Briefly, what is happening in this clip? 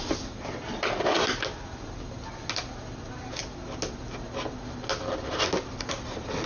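Cardboard keyboard box being handled: scattered light taps and clicks.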